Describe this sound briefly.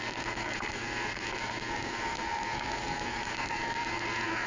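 Wind buffeting an action camera's microphone in flight, a steady rushing noise with fine crackle.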